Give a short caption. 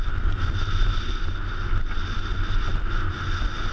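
A YT Capra mountain bike descending a rough dirt-and-rock trail at speed: constant tyre rumble and many small knocks and rattles from the bike over stones and roots, with wind buffeting the GoPro's microphone.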